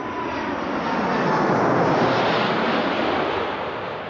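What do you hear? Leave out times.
Airbus A330-243 twin-jet airliner on final approach, flying low overhead.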